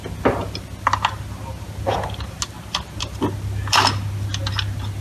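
Hard plastic clicks, taps and rattles as a wireless backup-camera monitor in its sunshade is handled and assembled with its antenna and mount, with one sharp, louder click about four seconds in.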